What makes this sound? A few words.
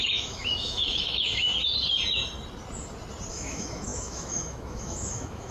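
bird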